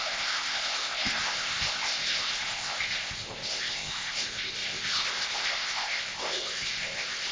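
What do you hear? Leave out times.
Water poured from a metal pot over a stone idol, splashing steadily onto the idol and its stone pedestal.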